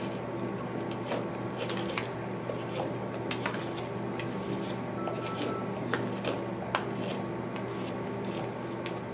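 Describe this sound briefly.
Hand gouge cutting into a white cedar block: a run of crisp, irregular snicks as chips are pared away, over a steady low hum.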